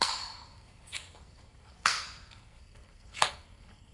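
Four sharp, whip-like hits, roughly a second apart, each fading away over about half a second.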